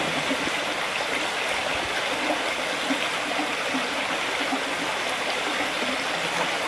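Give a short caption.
River water running steadily over stones.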